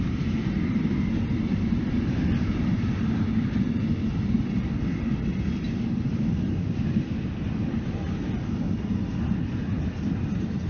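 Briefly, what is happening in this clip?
Intermodal freight train of container and swap-body wagons rolling steadily past: a continuous rumble of wheels on rails.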